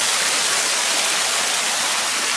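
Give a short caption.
Water falling in drops and streams from the rims of a tiered, mushroom-shaped fountain's dishes and splashing into its basin.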